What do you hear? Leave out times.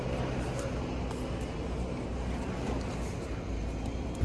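Double-decker tour bus running in traffic, heard from its open top deck.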